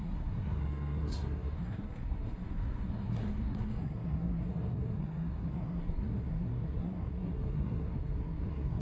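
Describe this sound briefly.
Cummins ISX diesel engine of a 2008 Kenworth W900L semi truck running under way, heard inside the cab as a steady low drone with road noise.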